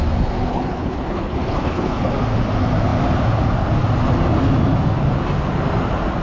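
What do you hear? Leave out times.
Melbourne A1-class tram running along street track, with its rolling and motor noise mixed with road traffic in a steady rumble.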